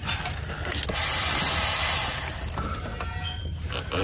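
Handling noise: a few sharp clicks, then a stretch of rustling as gloved hands reach in among the wiring harness and grab the crankshaft position sensor's plastic electrical connector.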